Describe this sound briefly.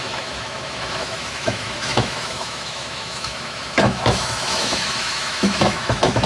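Ground egusi frying in a pot, sizzling as steamed meat and fish are added and stirred in with a wooden spoon, which knocks against the pot again and again. The sizzle gradually quietens.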